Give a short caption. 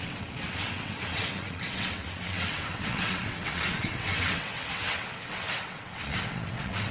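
Double-stack intermodal freight train rolling past: a steady rumble of railcar wheels on the rails with scattered clicks and knocks.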